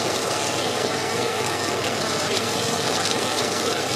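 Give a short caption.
Butter melting and sizzling in a stainless steel pot, a steady frying hiss with faint crackles, over a steady low hum.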